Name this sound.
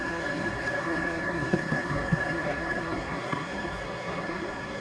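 stand mixer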